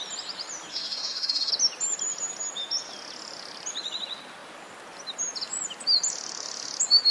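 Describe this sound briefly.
Songbirds singing and calling.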